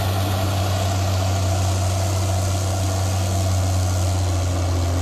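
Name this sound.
tractor engine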